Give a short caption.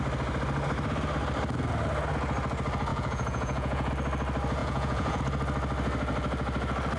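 Supermoto motorcycle engine running steadily at low revs in slow traffic.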